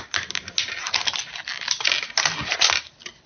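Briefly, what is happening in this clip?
Small plastic toy ponies being handled and set down on a wooden tabletop, with crinkling of clear plastic packets: an irregular run of light clicks, taps and rustles.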